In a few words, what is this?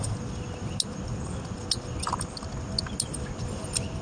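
car engine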